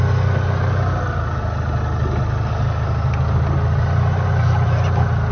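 Golf cart driving along, a steady low rumble.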